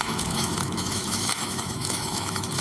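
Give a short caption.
Scissors snipping and slicing through a parcel's black plastic wrap and packing tape, with the plastic crinkling and rustling as it is handled. Irregular small clicks and crackles run on throughout.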